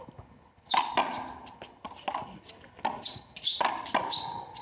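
Handball rally: the hard rubber ball smacked by hand and slapping the concrete front wall and floor, a quick run of sharp hits, the loudest about a second in and again near the end, each ringing off the walls of the court. Sneakers squeak briefly on the concrete between hits.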